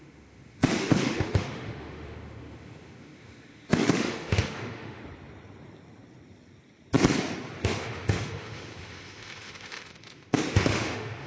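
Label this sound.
fireworks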